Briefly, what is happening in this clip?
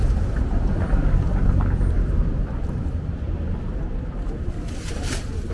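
Wind rumbling on the camera microphone.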